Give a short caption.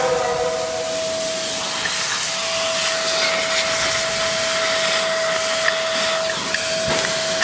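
Swarf vacuum running steadily with a constant high whine and hiss, its nozzle sucking metal chips off a machine tool's bed, with a few scattered sharp ticks.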